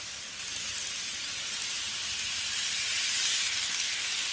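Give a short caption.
N-gauge model Shinkansen trains running on a looped track: a steady rushing hiss of small wheels on the rails and the motor, swelling and easing as the trains pass close by.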